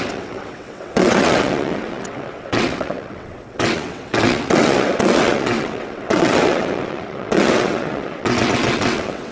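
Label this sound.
fireworks cake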